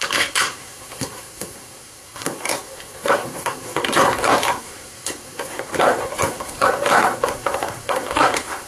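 Plastic clicks and knocks as a CAT5e network faceplate is fitted back onto its surface-mount back box and screwed down with a hand screwdriver, coming in short clusters every second or two.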